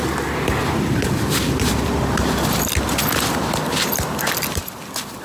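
A size-4 football being juggled, knocking off shoe and thigh about every half second, around ten touches. The touches stop near the end when the ball gets away. A low steady rumble runs underneath.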